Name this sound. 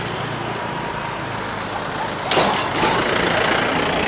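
background noise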